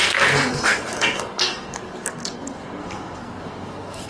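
Scattered clapping fading out in the first second, then quiet room tone with faint clicks. About four seconds in comes a single sharp knock as the clip-on lavalier microphone on the shirt is handled.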